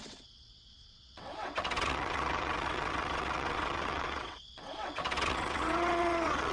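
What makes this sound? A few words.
tractor engine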